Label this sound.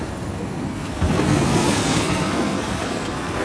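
ship engine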